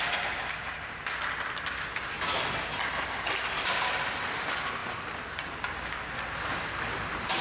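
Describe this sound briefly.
Ice hockey play: skate blades scraping the ice, with short clacks of sticks and puck at intervals.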